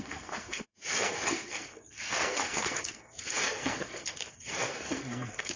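Wet mud and water squelching and sloshing in a run of irregular bursts, as from feet and handling in a muddy puddle, broken by a brief dead gap about half a second in.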